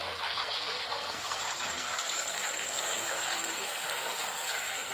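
Steady rush of running water with a thin, high, steady trill above it; the sound cuts off abruptly near the end.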